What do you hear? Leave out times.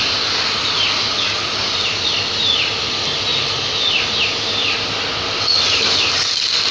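Paratha frying in ghee on a hot iron tawa, a steady sizzling hiss, as a spatula presses it down.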